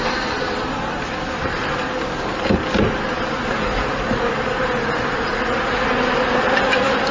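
Honey bees buzzing steadily at an open hive, a hum that holds one pitch. About two and a half seconds in come two sharp wooden knocks close together as a frame is set back into the hive box.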